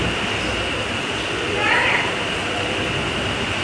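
A single brief, high-pitched, voice-like call about two seconds in, over a faint steady hiss.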